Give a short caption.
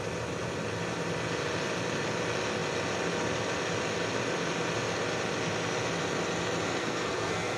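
Small brass paraffin-style blowlamp burning with a steady hissing rush as it heats the glow tube for hot-tube ignition.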